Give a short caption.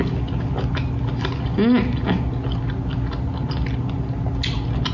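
Close-miked chewing and biting of sauce-soaked lobster tail meat: soft wet clicks and smacks from the mouth throughout.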